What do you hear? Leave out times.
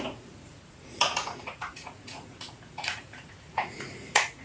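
Light, scattered clicks and taps of a Hornby OO gauge Eurostar model power car's plastic body being handled and fitted back together by hand.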